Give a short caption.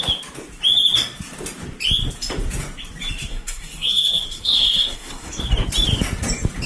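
Caged finches and canaries in a breeding room (European goldfinches, hooded siskins and colour canaries).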